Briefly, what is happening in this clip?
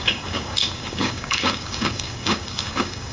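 Close-up eating sounds: bites and crunchy chewing of chicken wings and celery.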